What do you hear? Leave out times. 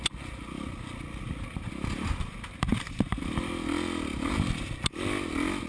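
Dirt bike engine revving up and down over and over as it is ridden hard through rough trail. Repeated sharp knocks and clatter run through it.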